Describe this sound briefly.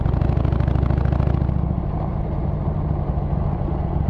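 Harley-Davidson Sportster 883's air-cooled V-twin engine and exhaust running under way, a deep steady rumble.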